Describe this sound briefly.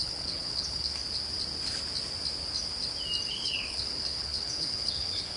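Steady high-pitched insect drone.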